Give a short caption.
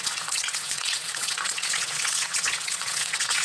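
Bacon strips frying in a Lodge cast-iron skillet: a steady sizzle thick with small crackles and spits.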